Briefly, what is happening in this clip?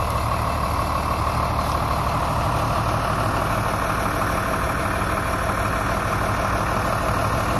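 Fendt Favorit 514 C tractor's six-cylinder turbo diesel engine idling steadily, heard close up.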